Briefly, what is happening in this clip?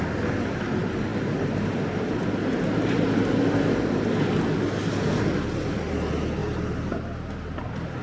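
City street traffic.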